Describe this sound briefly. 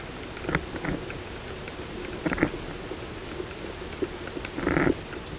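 Underwater ambience picked up through a camera housing on the seabed: a faint steady hum with scattered short clicks and pops, a few of them in quick clusters.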